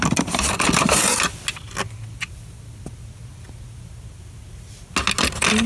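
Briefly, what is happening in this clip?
Plastic cassette tape cases clicking and clattering against each other as they are handled and pulled from a rack, in two bouts.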